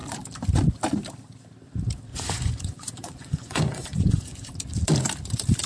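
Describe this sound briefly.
Handling noise as fish are taken from a plastic bag and put into a plastic cooler box: irregular knocks, clatters and plastic rustling.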